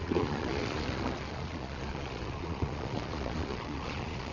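Steady wind noise buffeting the microphone, with waves lapping against the water's edge.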